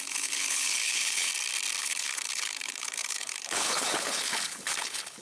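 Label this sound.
dry ice bomb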